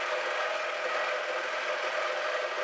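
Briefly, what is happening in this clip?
Cordless jigsaw switching on and cutting through a wooden board, its motor and blade running at one steady speed throughout.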